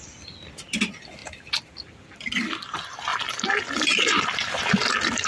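A few light clicks, then, from about two and a half seconds in, a swelling, crackling hiss as water is poured into the pot of browned mutton and spices and sizzles on the hot oil. This is the stage where water is added after the meat has been fried down.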